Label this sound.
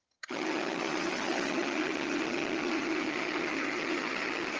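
RC car motor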